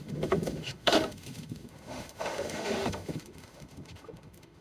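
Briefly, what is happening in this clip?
Coated-wire crab trap being shaken and handled on a boat deck: rattling with a few sharp knocks.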